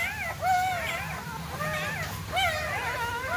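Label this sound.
puppy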